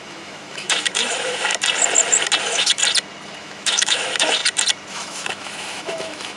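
Three-spot gouramis making sounds underwater: two bursts of rapid, crackling clicks, the first starting about half a second in and lasting over two seconds, the second shorter, about four seconds in.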